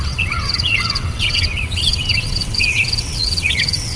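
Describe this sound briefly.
Nature ambience: many small birds chirping and twittering over a steady low rumble.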